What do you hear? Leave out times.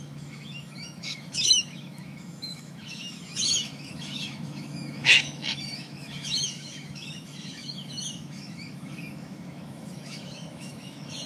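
Background birds chirping and calling in short, repeated phrases, over a steady low hum.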